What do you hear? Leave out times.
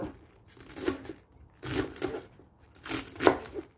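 Kitchen knife slicing through a bunch of scallions on a plastic cutting board, a crisp crunch with each stroke.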